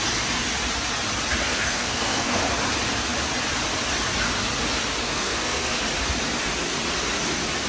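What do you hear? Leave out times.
Steady, even rushing background noise, with no distinct events.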